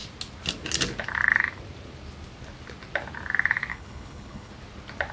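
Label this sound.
glue gun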